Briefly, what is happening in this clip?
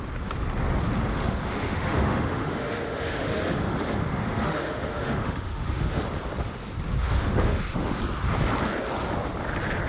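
Wind buffeting the microphone over water rushing past the hulls of a Tornado racing catamaran sailing fast.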